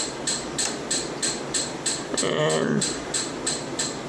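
Steady, rapid ticking, about three sharp ticks a second, with a brief murmur of a voice about halfway through.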